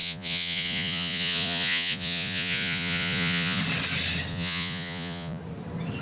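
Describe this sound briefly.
Aerosol can of spray snow hissing as it discharges into a balloon fitted over its nozzle, filling the balloon with foam.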